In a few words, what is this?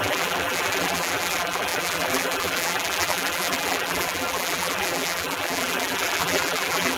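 rain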